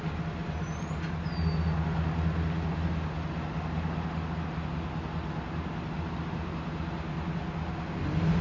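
Chevrolet Silverado 2500HD pickup's V8 engine running at low speed while slowly reversing a travel trailer, with a brief rise in engine sound near the end. A short bird chirp comes about half a second in.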